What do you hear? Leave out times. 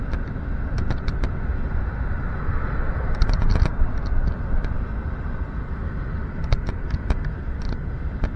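Traffic and road noise heard from a moving bicycle.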